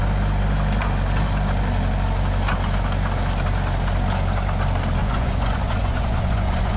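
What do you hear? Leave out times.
Small crawler bulldozer's diesel engine running steadily under load while pushing and levelling earth, its pitch dipping and recovering a few times as the load changes, with occasional sharp clanks.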